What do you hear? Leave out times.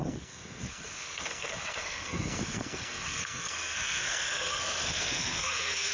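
Radio-controlled model cars racing, their motors whining in pitch that rises and falls as they speed up, slow for turns and pass by, several at once.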